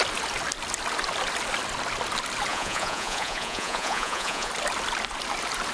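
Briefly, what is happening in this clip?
Mountain stream running over rocks, a steady rush of water.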